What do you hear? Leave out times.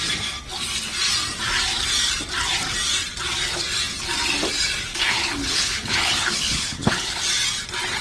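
Jets of milk squirting in a quick, even rhythm as a cow is milked by hand, the milk streaming into a filling container.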